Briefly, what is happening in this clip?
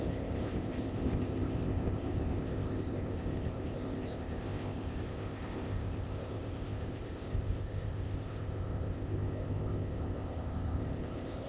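Victorian Railways T-class diesel-electric locomotive (T356) running under power as it hauls a passenger train past, a steady engine note throughout.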